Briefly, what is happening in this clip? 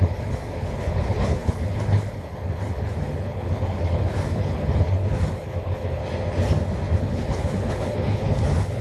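Miami Metrorail Budd rapid transit train running on its rails: a steady, loud rumble with wheel clatter.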